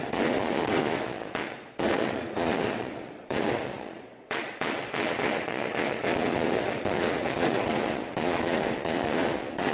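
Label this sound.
fireworks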